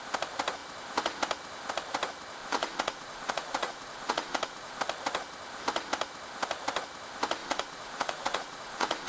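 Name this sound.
clicking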